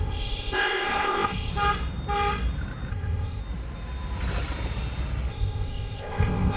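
A vehicle horn honks three times, one longer blast and then two short ones, over the steady low rumble of a moving car heard from inside its cabin.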